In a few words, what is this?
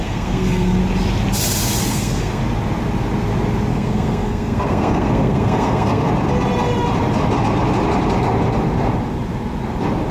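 diesel engine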